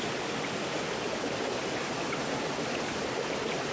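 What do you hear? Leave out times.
Steady rush of a small forest stream trickling among stones, with a few faint ticks.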